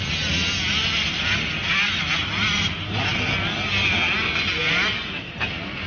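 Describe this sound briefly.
Motocross dirt-bike engines revving hard as the bikes pass on the track. The sound is loud and continuous.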